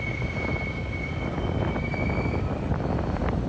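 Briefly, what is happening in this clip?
Container wagons of a freight train rolling past with a steady low rumble.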